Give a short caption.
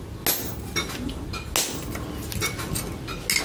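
Hammer blows on a red-hot steel sickle blade held with tongs on a steel anvil post.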